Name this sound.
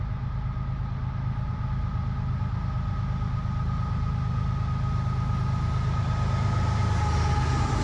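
freight train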